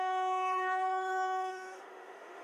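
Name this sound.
train horn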